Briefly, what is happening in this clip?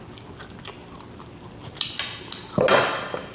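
A person eating grilled street-food barbecue: faint chewing and scattered small mouth clicks.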